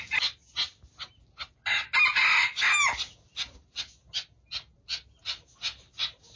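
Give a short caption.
Arabian partridges (Arabian chukars) calling: three loud harsh bursts.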